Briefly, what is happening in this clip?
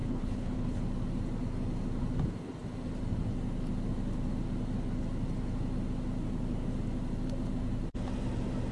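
Steady low motor hum, unchanging in pitch.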